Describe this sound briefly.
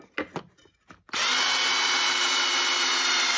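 Cordless drill spinning a cone-shaped screw log-splitter bit into thin wooden boards to split them.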